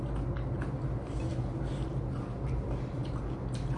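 A person chewing food with many small wet mouth clicks, over a steady low hum.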